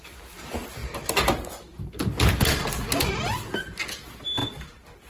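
Front door being unlatched and pulled open: handle and latch clicks, with the loudest knock about two and a half seconds in, then a couple of brief high squeaks as the door swings.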